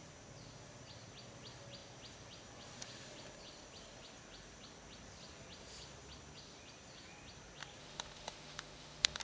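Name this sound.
bird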